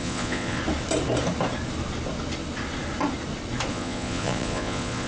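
A handful of light metallic clicks and taps over quiet room tone, the sharpest about two and a half seconds in. They come from a helping-hands clamp's jointed arms and clips being repositioned and small hand tools being handled.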